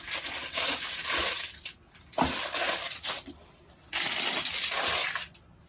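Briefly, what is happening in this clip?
Repeated bursts of rustling and crinkling as jeans and their packing are handled, broken by short pauses, with a few sharp clicks.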